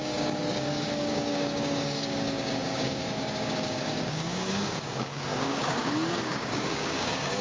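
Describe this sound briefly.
Vintage two-stroke snowmobile engines running as sleds pass and ride off.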